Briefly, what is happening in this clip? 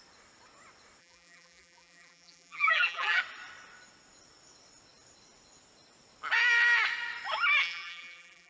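Macaw squawking.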